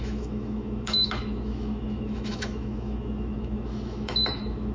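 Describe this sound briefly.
Instant Pot electric pressure cooker's control panel beeping as its buttons are pressed.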